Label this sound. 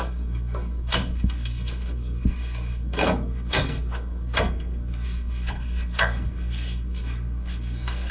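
hand tools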